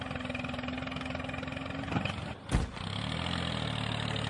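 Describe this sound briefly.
A small motor-driven DIY toy tractor running, with a dense mechanical whir.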